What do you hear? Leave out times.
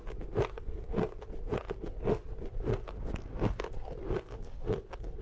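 Shaved ice being chewed.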